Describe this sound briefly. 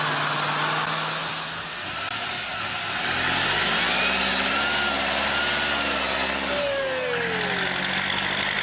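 Heavy trial-truck diesel engines working hard off-road.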